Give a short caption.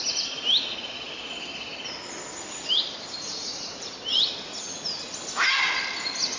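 Forest songbirds chirping and trilling together: many short high-pitched upswept notes and rapid trills overlap throughout.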